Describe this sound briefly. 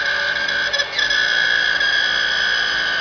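CNC router spindle running at high speed and carving a wooden workpiece turning on a rotary axis: a steady high whine over cutting noise.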